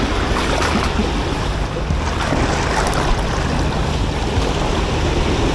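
Calm sea water lapping and washing against granite boulders at the shoreline, over a steady low rumble, with a few faint splashing ticks.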